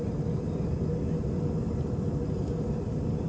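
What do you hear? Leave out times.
Airliner cabin noise in cruise: the steady low rumble of the engines and airflow heard from a passenger seat, with a faint steady hum over it.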